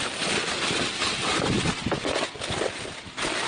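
Plastic wrapping rustling and crinkling as a ring light is pulled from its cardboard box, with a few sharper handling knocks, the loudest about one and a half seconds in.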